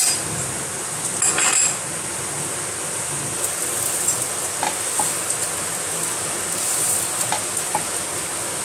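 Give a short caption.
Butter sizzling gently under pav buns toasting in a non-stick pan on low heat.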